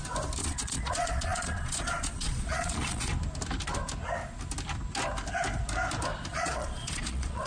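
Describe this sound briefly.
Plastic center dashboard panel of a Mitsubishi Lancer being handled and worked into place: a rapid run of sharp plastic clicks and knocks. Short animal calls, most likely a dog whimpering, sound throughout in the background.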